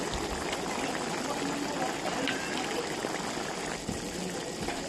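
Creamy calamari and potato sauce simmering and bubbling in a frying pan as a wooden spatula stirs it, with small crackles throughout and one sharp click about halfway through.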